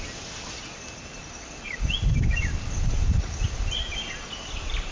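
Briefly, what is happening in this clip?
Outdoor ambience with small birds chirping now and then.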